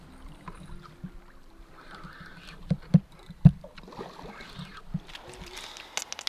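Water sloshing and splashing with irregular hard knocks, loudest in a cluster around the middle, then a few sharp clicks before it quiets near the end.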